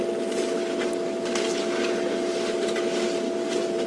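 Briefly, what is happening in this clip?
Elephants browsing in bush, with rustling and snapping of branches and leaves over a steady hum.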